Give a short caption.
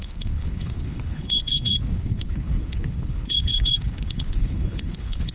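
Inspector handheld Geiger counter clicking irregularly.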